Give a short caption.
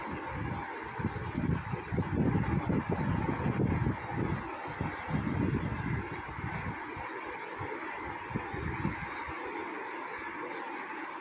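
Wind noise on the microphone: uneven low rumbling gusts of moving air over a steady hiss.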